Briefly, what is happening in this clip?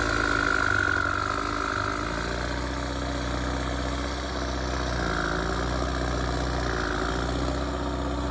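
Ford/New Holland 7740 tractor's four-cylinder turbo diesel running hard under load as its front blade pushes soil, the engine note dipping and picking back up several times as it lugs.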